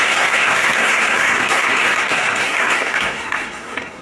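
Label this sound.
applause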